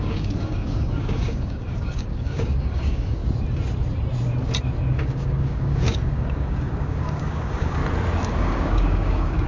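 Steady low rumble of a motor vehicle engine running nearby, with scattered light metallic clicks from a screwdriver working at a brake drum's hub nut.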